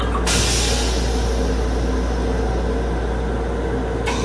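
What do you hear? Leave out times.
Steady low rumble of an M7 commuter railcar heard inside its small restroom, with a few sharp knocks and several short hissing bursts on top.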